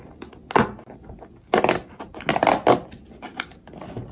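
Hands opening a LEGO advent calendar door and handling the small bag of LEGO pieces inside: irregular sharp clicks, taps and rustles, the loudest click about half a second in and a busier cluster around the middle.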